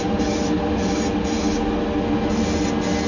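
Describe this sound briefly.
Aerosol spray paint can sprayed in short bursts, usually two to four quick puffs in a row with brief pauses between groups, over a steady hum.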